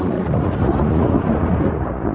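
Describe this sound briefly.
Thunderstorm.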